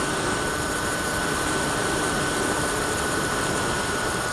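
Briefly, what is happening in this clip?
Sky Cruiser 2400 radio-controlled plane's motor and propeller in flight: a steady high whine held at one pitch over a constant rush of air across the onboard microphone.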